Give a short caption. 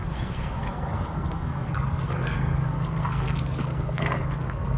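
Kayak gliding on calm canal water, with small laps, drips and trickles of water against the hull and a steady low hum underneath.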